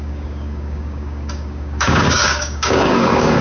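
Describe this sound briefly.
Two-stroke Homelite chainsaw.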